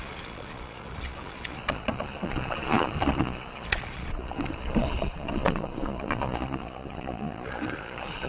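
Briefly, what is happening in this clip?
Water splashing and sloshing as a big red drum thrashes at the surface beside a kayak, over steady wind rumble on the microphone.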